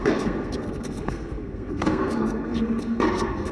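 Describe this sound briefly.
Tennis ball being hit by rackets and bouncing on a hard court during a rally.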